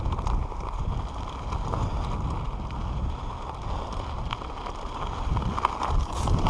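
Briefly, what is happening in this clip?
Giant Reign mountain bike riding fast down a dirt and loose-stone trail: tyres crunching and rumbling over the ground, with scattered knocks and rattles from the bike over bumps, and wind buffeting the helmet-mounted microphone.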